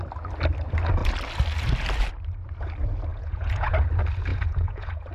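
Sea water splashing and sloshing around a surfboard right at the camera, with a heavy wind rumble on the microphone throughout. A louder rush of spray or whitewater comes about a second in and lasts about a second.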